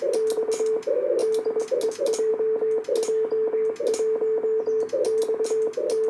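Morse code from a Kenwood TS-890 transceiver's CW sidetone: a steady tone keyed in dots and dashes as a call goes out for a Reverse Beacon Network test. Sharp clicks run along with the keying, and short bursts of hissy band noise come through the narrow CW filter in the gaps.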